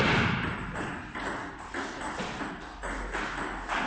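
Table tennis rally: a celluloid ball clicking off paddles and the table in a quick, even run of sharp ticks, about two to three a second. A man's voice calls out briefly near the end.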